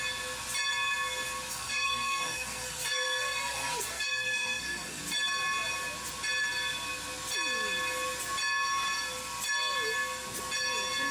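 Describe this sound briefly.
Steam locomotive hissing steam as it moves slowly tender-first, with a steady high-pitched whine held throughout and frequent short clicks and clanks.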